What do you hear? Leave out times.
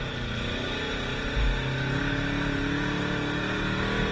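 Side-by-side UTV engine heard from inside the cab while driving a dirt track, its note rising and falling as it accelerates and backs off.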